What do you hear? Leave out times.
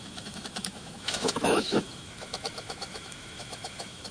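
Steel scriber scratching marking-out lines on the blued face of a cast iron cylinder block, in quick repeated strokes.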